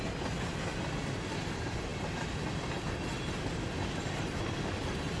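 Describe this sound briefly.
Norfolk Southern freight train of covered hopper cars rolling past: a steady rumble of steel wheels on the rails with clickety-clack over the joints. A few sharp clicks stand out along the way.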